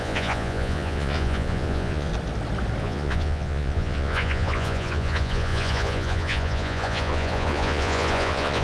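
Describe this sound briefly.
Sea waves washing against a rocky shore.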